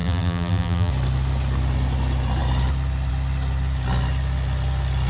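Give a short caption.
Diesel engine sound from heavy earthmoving machines.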